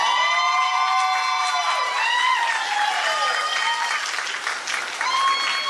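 Audience applauding and cheering, with long high-pitched calls that slide downward and clapping that thickens in the second half.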